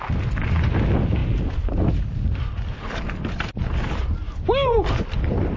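Mountain bike being ridden over dirt: wind buffets the microphone with a deep rumble, under repeated knocks and rattles from the bike. About four and a half seconds in, a short tone rises and falls in pitch.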